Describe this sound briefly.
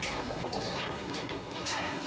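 Rustling and scuffling in straw bedding with scattered light knocks and taps, as goat kids and people move about in a pen.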